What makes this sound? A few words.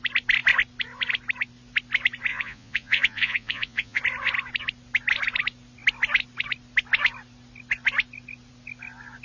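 quail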